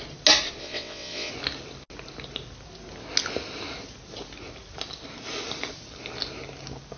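A person chewing a mouthful of soft, moist red velvet cake close to the microphone, with one sharp click about half a second in.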